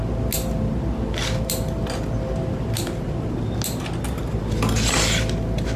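Scissors snipping through small pitanga roots as excess root is trimmed away: a few sharp snips about a second apart, the first the loudest, then a short rustle near the end.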